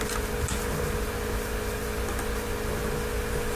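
A few isolated computer keyboard clicks, the sharpest about half a second in, over a steady low electrical hum.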